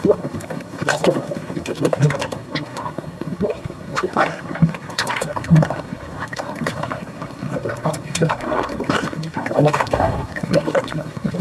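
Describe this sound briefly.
A mud volcano gurgling and popping as gas bubbles burst irregularly through watery mud inside its small crater.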